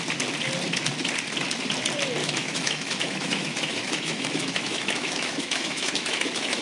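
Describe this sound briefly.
Audience clapping in a standing ovation.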